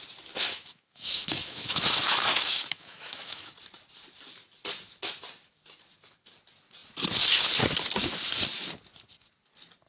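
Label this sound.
banknotes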